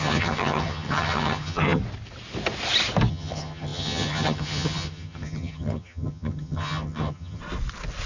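Irregular knocks and bumps in a canoe as a netted pike is handled over the side, over a background of wind and water noise.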